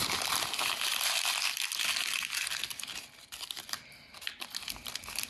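Small clear plastic bag of screws crinkling as fingers work it open, dense for the first three seconds, then sparser and quieter before picking up again near the end.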